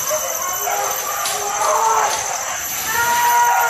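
Hunting dogs yelping and baying in short pitched calls, then one long drawn-out howl from about three seconds in that falls in pitch at the end.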